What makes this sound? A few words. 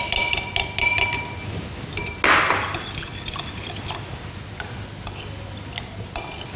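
bowl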